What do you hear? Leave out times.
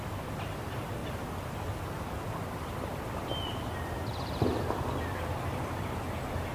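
Outdoor ambience.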